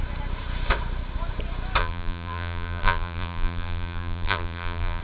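Four sharp knocks or clicks, roughly a second apart, over a steady low rumble.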